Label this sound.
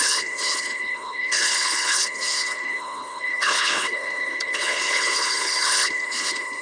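milling machine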